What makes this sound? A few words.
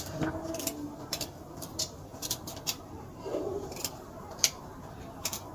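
kitchen utensils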